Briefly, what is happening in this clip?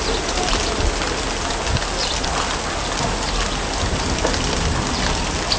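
Outdoor ambience: a steady hiss dotted throughout with many small crackling ticks.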